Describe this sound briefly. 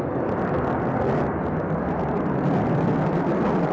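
Sukhoi Su-35 fighter jet flying overhead, its jet engines making a loud, steady rushing noise.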